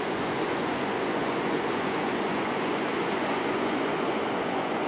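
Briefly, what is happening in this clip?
Surf breaking on a sandy beach: a steady, even rush of waves with no separate sounds standing out.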